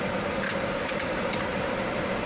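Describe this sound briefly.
Inside a moving car: the steady hum of the car and its air-conditioning blower.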